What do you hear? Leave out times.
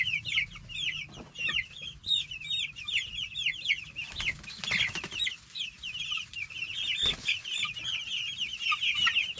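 A flock of young chicks peeping without pause, many short high peeps overlapping, with a few scattered knocks.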